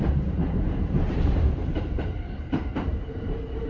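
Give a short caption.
Kintetsu 2610-series and 2410-series resistance-controlled electric train running, a deep steady rumble with wheels clacking over rail joints.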